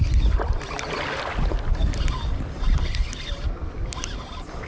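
Water splashing and small clicks from a spinning reel being cranked as a hooked trout is played in, over a low rumble. The splashing is strongest about a second in.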